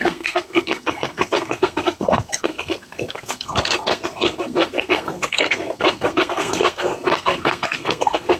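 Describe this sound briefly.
Close-miked chewing of shrimp and fish roe: a dense, irregular run of small crunches, pops and wet mouth clicks.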